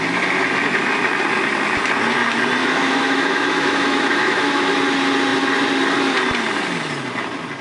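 Electric mixer grinder running with its small stainless-steel chutney jar, grinding a cooled boiled spinach mixture into a paste. The motor starts suddenly and climbs in pitch, runs steadily, then is switched off about six and a half seconds in and winds down with falling pitch.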